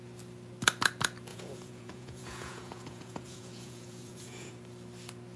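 Handling of a pressed-powder compact and puff: three quick sharp taps about a second in, then faint soft dabbing and small ticks as the powder is pressed onto the skin, over a steady low hum.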